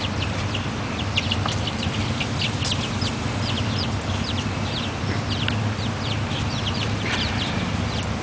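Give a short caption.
Silkie chickens clucking, with many short, high chirps and calls scattered through, over a steady low hum.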